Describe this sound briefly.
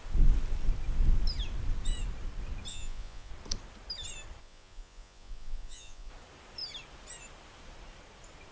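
Small birds chirping.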